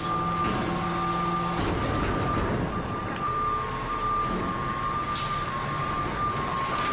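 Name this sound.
garbage truck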